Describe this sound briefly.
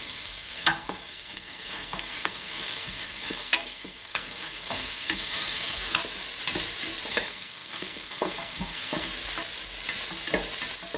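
Chopped onions and shallots frying in oil in a metal pan, sizzling steadily. A spatula stirs them, with frequent short scrapes and taps against the pan.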